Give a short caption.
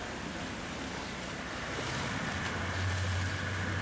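Motorboat water taxis running on a canal.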